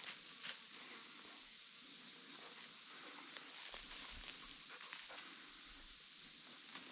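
Footsteps crunching and brushing through bush undergrowth, with scattered short crackles. A steady high-pitched hiss runs underneath.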